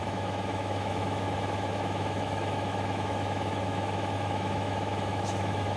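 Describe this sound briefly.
A few light clicks.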